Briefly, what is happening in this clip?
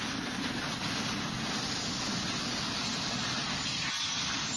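Milan street tram running on its rails.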